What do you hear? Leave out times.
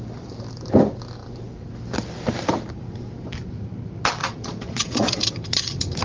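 Sealed cardboard hockey card boxes being handled and set down on a tabletop.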